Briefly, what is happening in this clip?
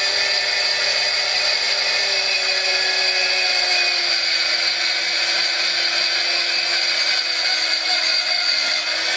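Vintage half-inch electric drill running without a break while a long twist bit bores into a block of wood held in a vise.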